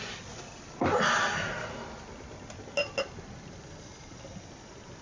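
A 330 ml beer can opened by its ring pull about a second in: a sharp crack followed by a short hiss of escaping gas that fades within a second. About two seconds later come two quick, ringing glass clinks.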